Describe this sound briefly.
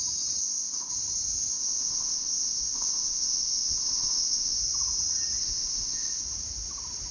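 Dense, steady, high-pitched insect chorus.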